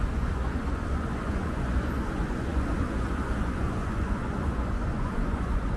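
City street ambience: a steady low rumble from traffic on the road alongside the pavement.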